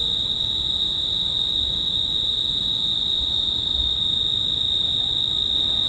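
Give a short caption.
Crickets trilling: one steady, unbroken high-pitched trill.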